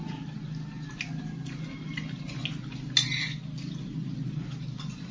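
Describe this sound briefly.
Metal spoon clinking and scraping on a ceramic plate during a meal, with faint chewing, over a steady low hum.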